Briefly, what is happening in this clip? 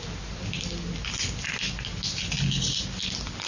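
Thick slime squeezed out of small plastic bags into a glass bowl: sticky squelches and many short, irregular crackles as the slime and air pockets push out through the bag's opening.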